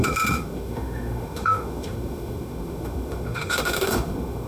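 Small metallic clicks and knocks from handling an aluminum oil catch can and its parts, with a short rattle a little before the end.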